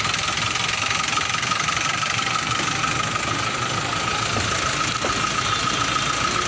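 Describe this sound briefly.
Express passenger train's sleeper coaches running past a level crossing at speed: a steady rumble and clatter of wheels on the rails, with a steady high tone under it.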